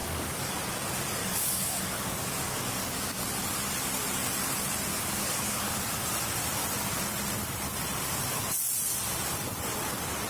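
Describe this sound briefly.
Steady rushing noise of heavy rain and floodwater flowing across a road.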